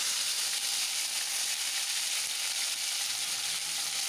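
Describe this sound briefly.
Hot oil in a kadai sizzling loudly as tomatoes, green leaves and chopped onions are dropped in to fry.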